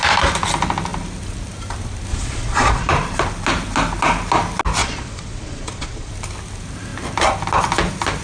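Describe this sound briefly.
Knife sawing through baked sponge cake in a metal baking tin.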